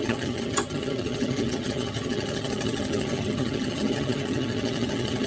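Small metal lathe running, its spindle and gear drive humming steadily as the chuck spins, with a single click about a second in.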